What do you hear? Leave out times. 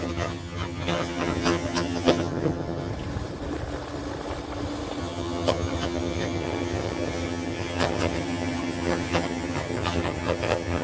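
Hydraulic breaker on a Hidromek HMK 102 backhoe loader hammering its chisel into rock, a rapid, steady train of blows with a few sharper knocks. Under it runs the machine's diesel engine, held at a steady working speed.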